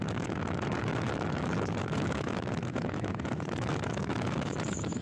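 Steady rush of wind over the microphone and road noise from a moving motorbike at speed.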